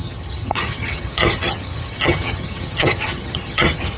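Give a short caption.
Heavy cleaver chopping lemongrass and ginger on a wooden chopping board.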